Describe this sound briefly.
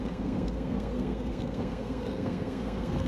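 Wind rushing over a handlebar-mounted camera's microphone on a bicycle moving at race speed, with tyre and road noise. It is a steady, loud, low rush that holds even throughout.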